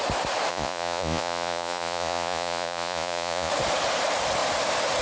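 River water rushing over a small stone weir: a steady, even rush of white water. A few brief low thumps sound over it, mostly in the first second and a half.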